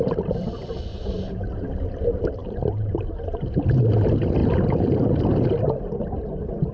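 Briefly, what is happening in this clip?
Scuba diver's regulator breathing underwater.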